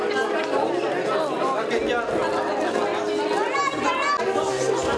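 Many children talking and calling out over one another, a continuous busy chatter of young voices.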